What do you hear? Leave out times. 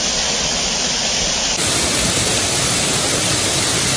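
Waterfall: water falling over rocks, heard close up as a loud, steady rush.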